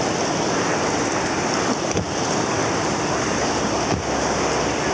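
Steady rush of river water around an inflatable raft while the crew paddles, with wind buffeting the microphone. Two low bumps, about two and four seconds in.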